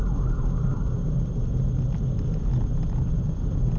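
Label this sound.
siren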